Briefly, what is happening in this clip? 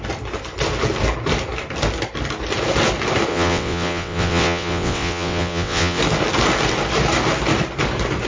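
Paper takeaway bag being handled and opened.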